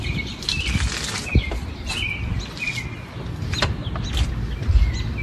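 Birds chirping in short, scattered calls over a low uneven rumble, with a few faint clicks.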